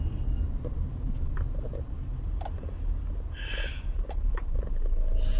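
Low, steady rumble of a moving car heard from inside the cabin, with a few faint clicks and two brief hisses.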